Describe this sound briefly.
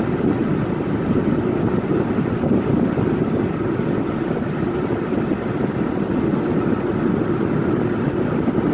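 Car driving at steady speed on a paved road, heard from inside the cabin: an even rumble of tyre and road noise with engine hum that does not change.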